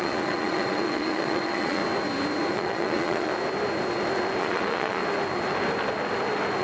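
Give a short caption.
RC plane's motor and propeller heard from on board in flight, a loud steady drone whose pitch wavers up and down, over a rushing noise.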